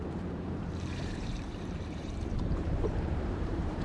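Sea surf washing over shore rocks, with wind buffeting the microphone; a brief brighter hiss rises between about one and two and a half seconds in.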